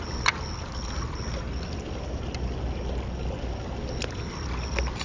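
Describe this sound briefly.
Pool water trickling and flowing over a steady low mechanical hum, with a few light knocks.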